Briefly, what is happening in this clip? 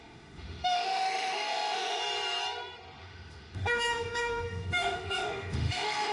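2800 class diesel locomotive horns sounding a chord of several notes in a string of blasts, some long and some short.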